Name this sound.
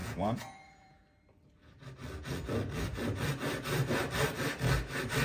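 hand saw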